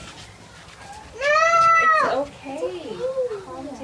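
A loud, high, drawn-out wail lasting about a second, starting about one and a half seconds in, followed by quieter, lower, wavering vocal sounds.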